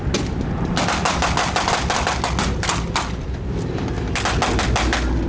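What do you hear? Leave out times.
Blank-firing machine-gun fire in rapid bursts.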